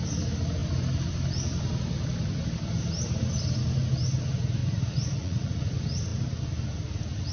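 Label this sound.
bird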